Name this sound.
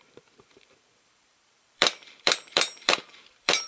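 handgun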